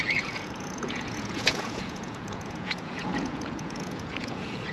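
Steady rush of wind and lapping water around a bass boat, with a few light clicks, one about one and a half seconds in and another around three seconds, while a spinning reel brings in a hooked fish.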